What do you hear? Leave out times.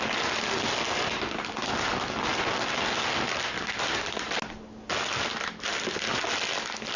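Okonomiyaki frying in a hot pan: steady sizzling, cut off briefly a few times.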